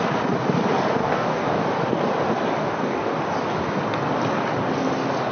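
Steady city street noise of traffic going by.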